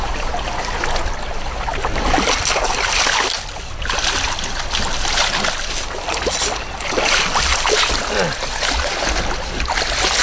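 Gusty wind buffeting the microphone, a rough, uneven rumble over a steady rush of moving river water around the kayak.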